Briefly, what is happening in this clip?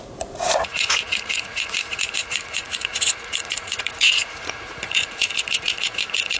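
Chef's knife slicing cucumber on a wooden cutting board.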